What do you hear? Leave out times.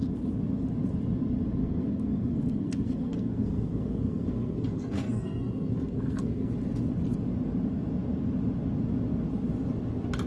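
A few light clicks and taps of metal forceps and plastic mouse parts being handled, scattered over a steady low hum.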